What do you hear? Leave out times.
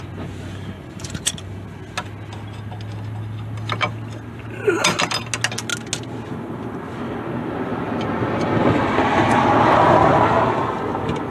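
Scattered metallic clicks and clinks of needle-nose pliers and steel brake shoe return springs being hooked onto a drum brake assembly.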